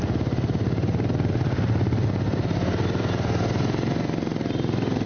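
Motorcycle engine running at low speed in slow traffic, heard from the rider's seat as a rapid, even pulsing.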